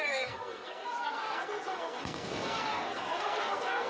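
A woman's voice amplified through a microphone, wailing in lament with long falling pitch glides, over a murmur of crowd voices. A single sharp crack about two seconds in.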